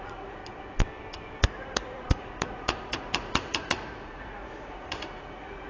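About a dozen sharp hammer strikes, coming faster toward the end, tap a part down onto the helical rotor shaft of a progressive cavity dosing pump held in a bench vise. Two light ticks follow shortly after.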